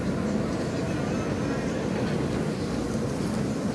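R160 subway car running along the track, heard from inside the car: a steady rumble of wheels and running gear.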